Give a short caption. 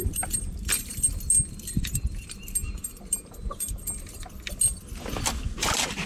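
Scattered clicks, rattles and knocks as a hooked bass is swung aboard a bass boat and unhooked by hand.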